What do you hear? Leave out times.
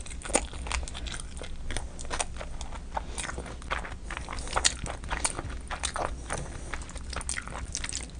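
Close-up chewing and mouth smacking, a stream of irregular wet clicks, as a person eats with their hand. Fingers squelch through soft khichdi and curry on a steel plate between mouthfuls.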